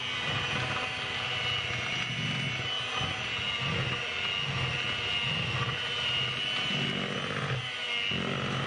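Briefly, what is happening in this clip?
Electric hand mixer beating flour mixture in a plastic bowl. A few light knocks and clicks come first.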